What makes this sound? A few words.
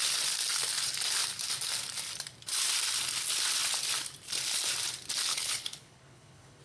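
aluminium foil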